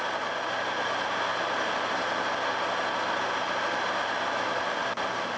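Metal lathe running steadily while its cutting tool faces the front of a rifle action, a constant whir with a single faint click about five seconds in.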